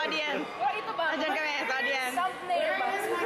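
Several people chatting, their voices overlapping, with no other sound standing out.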